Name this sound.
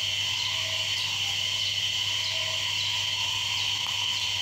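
background noise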